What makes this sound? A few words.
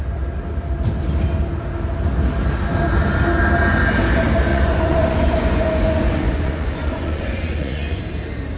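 freight train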